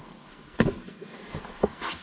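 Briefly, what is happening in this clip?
Boots scuffing and knocking on cave rock as someone clambers over it: irregular footsteps and scrapes.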